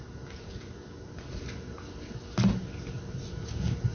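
Trading cards being handled and flipped through in gloved hands, faint card-on-card rustling with one sharp tap a little over halfway through.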